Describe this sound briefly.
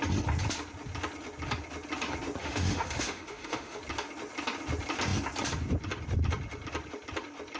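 Associated Chore Boy hit-and-miss engine running: a fast mechanical clatter from the valve gear.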